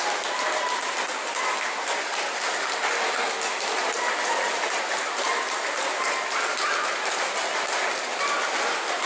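Steady background din of a crowd in a large exhibition hall: many distant voices blended together, with frequent small clicks and taps throughout.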